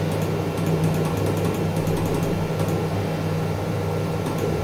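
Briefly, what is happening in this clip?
Three bursts of rapid light clicking over a steady low hum, as the jog buttons are clicked over and over to step a CNC mill's Z axis by 0.01 mm at a time.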